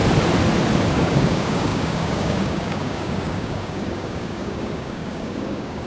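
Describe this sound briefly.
Off-road 4x4 Jeep driving past through a muddy, waterlogged track: engine running under its tyres churning and splashing mud and water. It grows louder as it nears, peaks as it passes and fades away.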